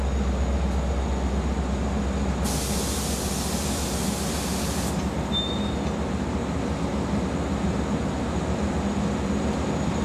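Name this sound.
diesel train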